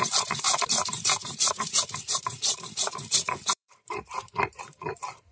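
Stone hand-muller (batta) grinding whole spices and cashews on a silbatta stone slab: quick, rhythmic rasping strokes of stone on stone. They cut off abruptly about three and a half seconds in, then give way to fewer, softer strokes through the wet paste.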